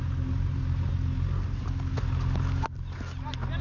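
A single sharp crack about three seconds in, a leather cricket ball struck by the bat, over a steady low rumble, with shouting starting just before the end.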